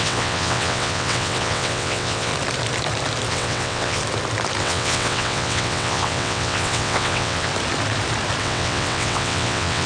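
Rain pattering on leaves and the forest floor: a steady hiss dotted with many small, irregular drop ticks, over a faint low steady hum.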